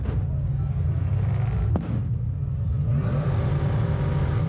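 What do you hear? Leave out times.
Rock-crawling truck's engine running and revving hard under load as it climbs over boulders.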